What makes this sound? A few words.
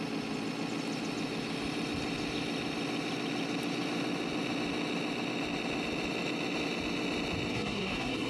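RC truck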